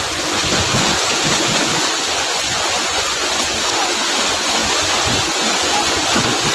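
Steady rushing of water at a pond harvest, an even noise with irregular low gusts.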